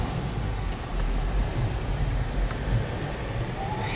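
Car driving over snow, heard from inside the cabin: a steady low rumble of engine and tyres.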